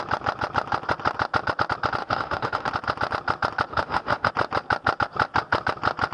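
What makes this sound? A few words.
airsoft gun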